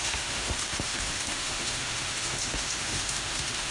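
Steady rain falling outdoors: an even hiss, with a few sharp ticks scattered through it.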